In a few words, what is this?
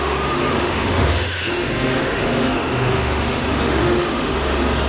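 power drill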